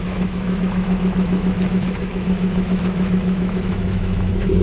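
Motor vehicle driving along a dirt track: a steady engine drone with road and tyre noise.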